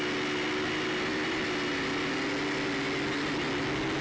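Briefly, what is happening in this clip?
Syma X5C-1 quadcopter's four small electric motors and propellers whining in flight, heard close up through its onboard camera.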